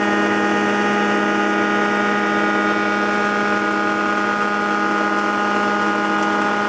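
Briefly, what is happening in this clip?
Arch moulding machine cutting a curved wooden moulding: the electric motors and spinning cutter head run steadily with a mixed hum and whine as the rubber feed wheel carries the arch past the cutter.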